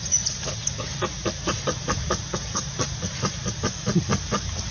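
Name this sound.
baby monkey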